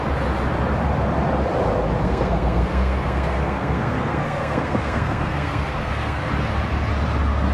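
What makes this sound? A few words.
ambient noise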